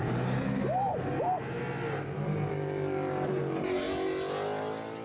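Loud exhaust of a muscle car accelerating hard away, engine pitch climbing as it pulls. Just before four seconds in, a red Ford Mustang drives by close.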